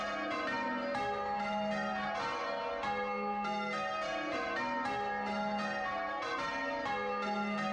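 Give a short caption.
A ring of six church bells, with a 9 cwt tenor in A♭, rung full circle in change ringing and heard loud and close inside the bell chamber.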